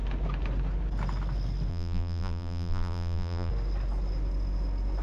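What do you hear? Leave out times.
Strong wind buffeting the microphone on a sailing boat in rough seas: a loud, steady, deep rumble with scattered knocks.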